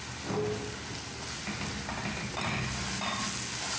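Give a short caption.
A wooden spatula stirring and scraping a thick onion-tomato masala in a nonstick kadai, over a soft sizzle of frying, with a few louder strokes. The chilli and coriander powders are being fried until their raw smell goes.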